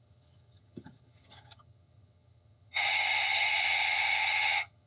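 Watering timer's small DC motor running through its plastic reduction gears for just under two seconds, starting about three seconds in and cutting off sharply: the motor driving the valve open after the dial is turned one click.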